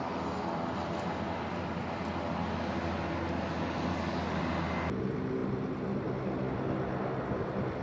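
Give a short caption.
Four turboprop engines of a C-130H Hercules running at taxi power: a loud, steady propeller drone with a hum of steady tones over a hiss.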